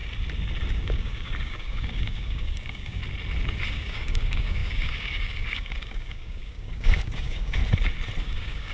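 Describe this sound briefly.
Mountain bike ridden over rocky singletrack: a continuous rumble of tyres over rock and gravel with wind on the microphone, broken by scattered sharp knocks and rattles from the bike jolting over rocks.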